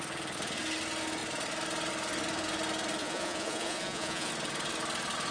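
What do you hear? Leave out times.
HighTex MLK600 programmable industrial sewing machine running its automatic cycle, stitching heavy ratchet-strap webbing at high speed.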